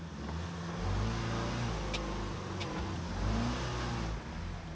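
Ford Bronco's engine pulling at low speed as it crawls up onto a pile of logs, its revs rising and falling, with two sharp clicks about two and three seconds in.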